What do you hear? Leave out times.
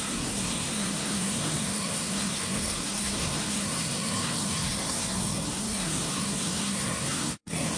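An engine running steadily with a slow, regular pulse in its note.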